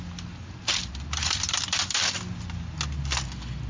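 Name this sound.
hammer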